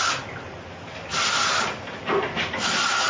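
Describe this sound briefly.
Aerosol spray can misting hair.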